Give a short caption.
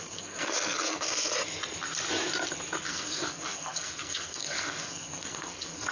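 Eating rice and potato curry by hand from a steel plate: three short bursts of wet, noisy mixing, chewing and squishing, with small clicks in between.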